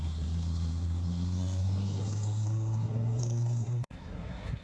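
Toyota Land Cruiser's engine running with a loud, deep, steady drone as it drives off. It cuts off abruptly about four seconds in.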